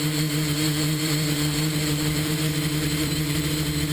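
Multirotor quadcopter's brushless motors and propellers running with a steady hum, heard close and loud from the camera mounted on its frame.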